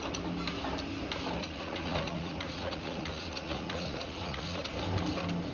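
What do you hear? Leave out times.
Power hacksaw machine running, its crank-driven blade frame stroking back and forth through an iron round bar, with a regular pulsing beat over a steady machine hum and short scraping ticks on each stroke.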